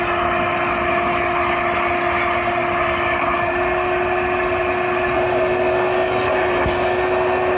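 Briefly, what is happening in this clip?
Shop vac motor running steadily with a constant whine, powering an upholstery extractor as its clear tool is drawn over the wet couch fabric.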